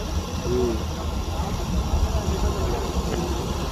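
Steady low rumble of an engine running, with faint, indistinct voices under it.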